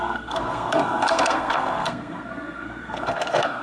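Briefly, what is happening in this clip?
Videocassette recorder loading and starting a VHS tape: a motor whirring steadily under many irregular mechanical clicks and clunks from the tape mechanism.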